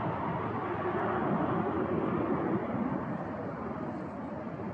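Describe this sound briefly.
Airbus A321 jet engines at takeoff thrust during the takeoff roll: a steady roar that slowly fades as the plane moves away down the runway.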